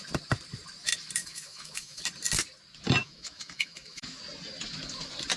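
Scattered light clicks and knocks of objects being handled, with one louder knock a little after two seconds in, over a faint steady high hiss.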